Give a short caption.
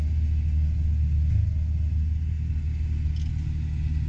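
John Deere tractor engine running steadily, heard from inside the cab while towing a grain cart.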